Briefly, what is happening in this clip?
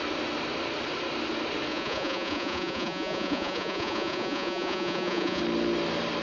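Electric power drill running steadily, its bit boring slowly into a wooden door, with a held, slightly wavering whine.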